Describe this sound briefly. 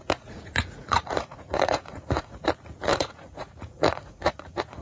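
Chalk being bitten and crunched between the teeth: a long run of sharp, crisp cracks and chewing crunches.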